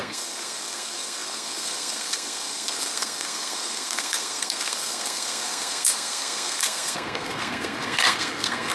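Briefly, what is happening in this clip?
Blind-box packaging being opened by hand: crinkling and tearing of paper and plastic wrapping, with scattered sharp clicks and taps.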